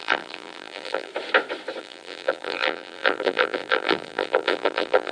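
Irregular sharp clicks and taps of hands working the heater control panel loose behind the dash of a 1970 Chevrolet C-10 pickup. The clicks come more often in the second half.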